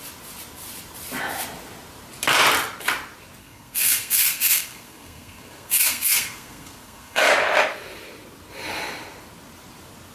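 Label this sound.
hairspray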